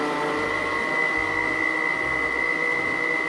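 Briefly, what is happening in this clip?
Electric blender running steadily, puréeing carrots and apple with water.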